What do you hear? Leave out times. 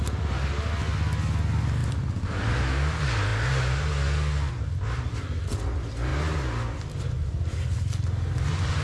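Enduro dirt bike engine revving up and down again and again as the throttle is worked, with a few knocks and rattles mixed in.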